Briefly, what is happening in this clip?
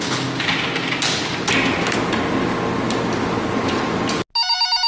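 Typing on a computer keyboard.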